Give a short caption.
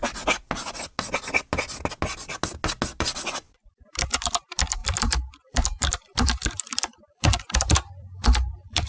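Computer keyboard typing: fast runs of keystrokes.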